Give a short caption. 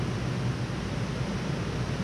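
Steady rushing background noise of a fish hatchery room, like running water, holding even throughout with no distinct events.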